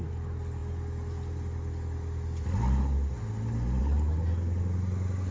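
C7 Corvette's V8 idling with a low, steady rumble. Just before halfway it revs briefly, the pitch rising and falling, then it settles back and runs on a little louder.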